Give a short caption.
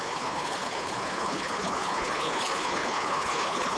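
Uncompahgre River, running high with rain water, rushing over rocks in a steady wash of noise that slowly grows a little louder.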